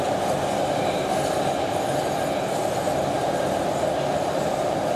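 Warsaw Metro train running through a tunnel, heard from inside the carriage: a steady, even running noise of wheels on rails and traction motors.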